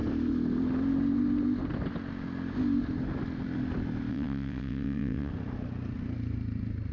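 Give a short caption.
Motorcycle engine running as the bike rides slowly over a sandy dirt track, the revs rising and falling with the throttle.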